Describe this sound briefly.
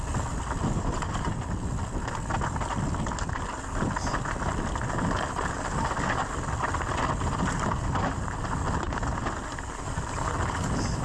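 Mountain bike riding down a rocky trail: tyres rumbling over loose stones and the bike rattling, with wind buffeting the microphone.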